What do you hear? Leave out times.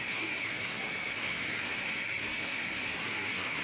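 Freight train of open-top wagons rolling past close by: steady rolling noise from the wheels on the rails, with a steady high ringing tone over it.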